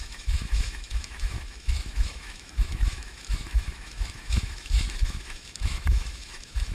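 Running footfalls plunging down loose scree: thuds about two to three a second, with the crunch of shifting rock.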